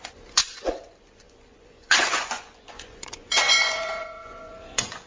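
Objects being handled: a few sharp clicks, a short clatter, then a metallic ring about three and a half seconds in that is cut off by a click a little over a second later.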